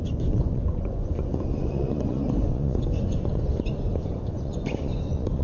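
Steady low rumble of outdoor background noise, with scattered light knocks of tennis balls against rackets and a hard court; the sharpest knock comes about four and a half seconds in.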